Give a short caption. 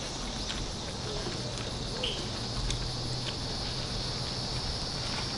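Steady, high-pitched insect chorus shrilling without a break, with scattered faint clicks and a few short chirps over it.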